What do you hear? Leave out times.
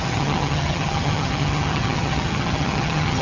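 Go-kart's small petrol engine running steadily, heard from on board while driving.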